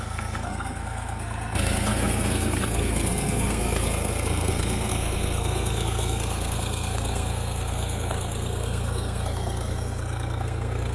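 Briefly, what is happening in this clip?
Swaraj 744 FE tractor's three-cylinder diesel engine running steadily while it pulls a sugarcane planter through the field.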